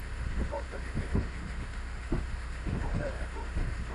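37 hp Bladt marine diesel engine running steadily, a constant low drone.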